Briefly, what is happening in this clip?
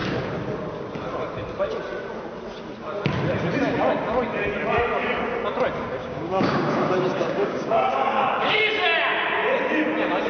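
Men's voices calling and talking across an indoor five-a-side football pitch, in a hall that echoes. A few sharp thuds of the football being kicked stand out.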